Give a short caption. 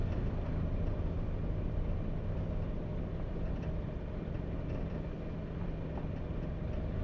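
Steady low rumble of a car driving slowly: engine and tyre noise.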